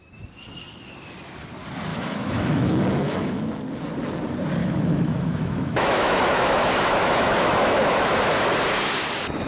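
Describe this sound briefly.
F-35 fighter jets flying over.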